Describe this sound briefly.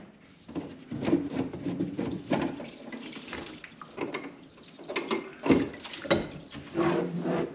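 Water sloshing and gurgling in a plugged kitchen sink, in irregular surges with scattered knocks and clatter.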